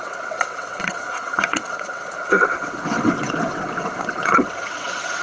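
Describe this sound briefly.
Underwater sound of a diver breathing through a scuba regulator.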